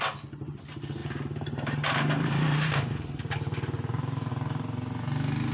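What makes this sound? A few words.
metal clanks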